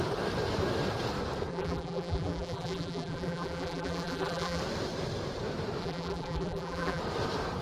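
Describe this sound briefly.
Steady rush of wind over a hang glider in flight, buffeting the microphone of a camera mounted on the wing.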